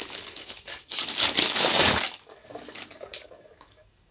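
Packaging crinkling and rustling as it is handled, loudest in a crackly stretch a second or two in, then trailing off into fainter rustles.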